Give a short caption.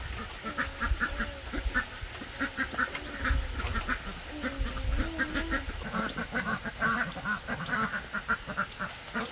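Ducks quacking in a long run of short, rapid calls, with bamboo strips rustling and tapping as a cage-basket is woven by hand.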